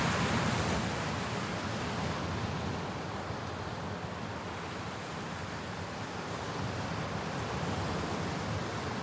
Soundscapes > Nature
Crashing waves by the coast 1
Ocean waves on the beach. Recorded on the Isle of Man, Glen Maye Beach. Recorded with Rode NTG5, Tascam DR40.
sea, waves, shore, coast, ocean